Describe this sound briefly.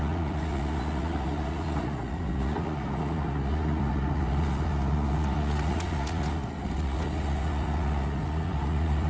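Cat D5K XL bulldozer's diesel engine working under load as it pushes through felled trees and brush, its pitch rising and falling.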